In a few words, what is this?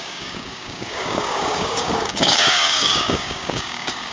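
motorcycle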